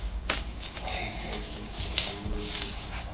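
Sheet of paper being folded by hand into a paper aeroplane: soft rustles and crinkles as the folds are pressed and creased, several separate short crinkles.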